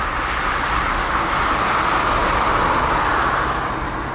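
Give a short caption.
Road traffic noise.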